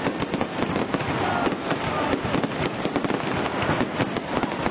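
Fireworks display with many crackling shells going off at once: a dense, continuous crackle of sharp pops, several a second.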